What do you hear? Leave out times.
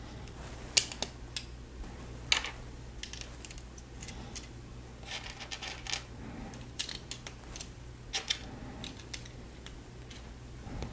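Small plastic Lego bricks clicking and clacking as pieces are picked from a pile and snapped onto a model, in irregular separate clicks, some much louder than others. A faint steady low hum runs underneath.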